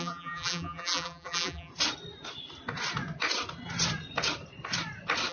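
Kitchen knife chopping fresh coriander leaves on a wooden cutting board. There are about ten sharp, evenly paced strikes, roughly two a second, with a pause of about a second midway.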